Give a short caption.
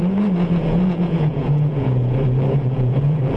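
Off-road rally buggy's engine running hard at racing speed, heard from inside the cockpit. Its note rises and falls continually, with several brief jumps in pitch as the throttle is blipped and released.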